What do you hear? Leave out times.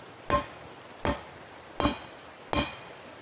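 A hand-held stone hammers a red-hot steel bar on a boulder anvil.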